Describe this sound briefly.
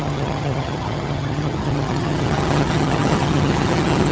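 A road train's trailers and tyres rolling past with a low rumble.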